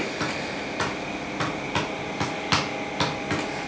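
A string of light, sharp clicks at uneven spacing, about three a second, over a steady background hum.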